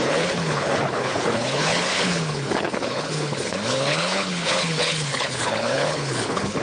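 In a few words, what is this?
tractor engine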